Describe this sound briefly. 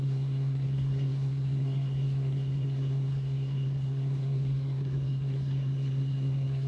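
Helicopter in flight: a loud, steady low drone with a thin high whine that wavers slightly in pitch.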